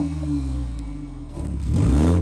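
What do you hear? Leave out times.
BMW 320i's turbocharged 2.0-litre four-cylinder through its tuned exhaust with a vacuum valve.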